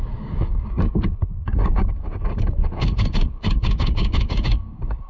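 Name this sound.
airsoft gun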